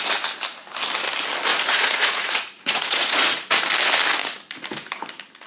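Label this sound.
plastic bag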